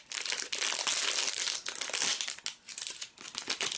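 Foil blind-box pouch crinkling loudly as it is pulled and torn open by hand, in several bursts of crackling with short pauses between.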